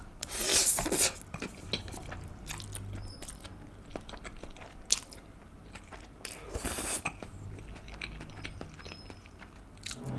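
Eating sounds: stir-fried udon noodles slurped off chopsticks and chewed, with two longer slurps, about half a second in and about six and a half seconds in, over steady small chewing clicks.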